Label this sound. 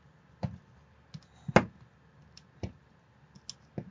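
plastic bricks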